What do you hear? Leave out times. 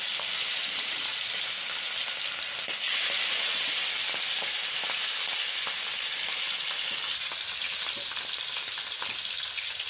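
Pieces of milkfish (bangus) deep-frying in hot oil in a wok, a loud steady sizzle that starts abruptly as the fish goes into the oil.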